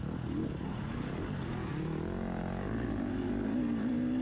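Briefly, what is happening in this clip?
Dirt bike engine being ridden hard off-road, its pitch rising and falling continuously with constant throttle changes.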